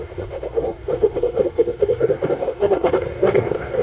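Hard graphite pencil tracing over lines on tracing paper laid on a stretched canvas, with faint, quick scratching strokes.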